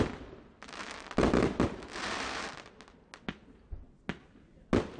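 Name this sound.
firework cake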